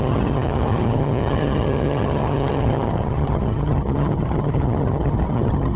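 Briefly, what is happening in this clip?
Yamaha Ténéré 700's parallel-twin engine running under way, its note rising and falling as the bike is ridden, over steady wind and road noise on the microphone.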